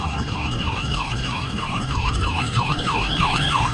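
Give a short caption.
Police car siren on a fast yelp.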